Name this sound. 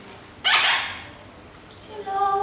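parrot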